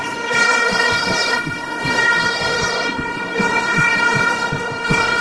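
A horn held on one steady, unbroken note over a stadium crowd, with shorter tones gliding up and down above it.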